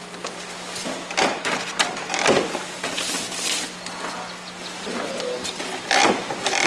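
Handling noises: scattered rustles and knocks as a cardboard box and a paper label sheet are moved about, the loudest knock near the end, over a faint steady hum.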